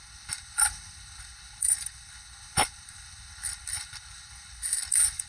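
Raw chicken drumsticks set down in a disposable aluminium foil pan: a few short taps and crinkles of the foil, with quiet in between.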